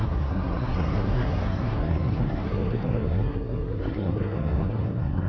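Heavy wind rushing over the microphone while riding an electric-converted Yamaha YZ250 dirt bike flat out at about 55 mph. The tyres and drive add to the noise, and a faint whine sags a little in pitch about halfway through.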